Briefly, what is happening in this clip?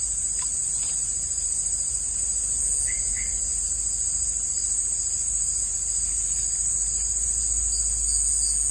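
Steady, high-pitched chorus of insects with a fast, even pulsing trill, over a low rumble.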